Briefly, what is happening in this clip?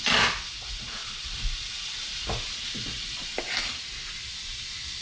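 Food sizzling in a frying pan, with occasional sharp clinks of a utensil against the pan as it is stirred.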